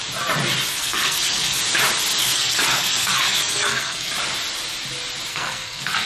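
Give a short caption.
Dried turnip and pork stir-frying in a large wok.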